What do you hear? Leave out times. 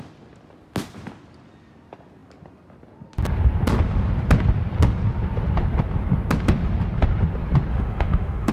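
Fireworks going off.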